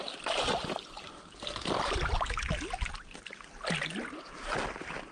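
Shallow lake water sloshing and splashing in irregular bursts, stirred by someone wading at the margin, the strongest about two seconds in.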